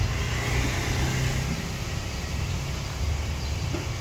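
Street traffic noise: a steady, low engine rumble from passing vehicles.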